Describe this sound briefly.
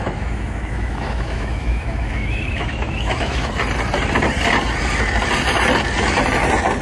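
Electric Hobao Hyper SC8 RC short-course truck driving over gravel.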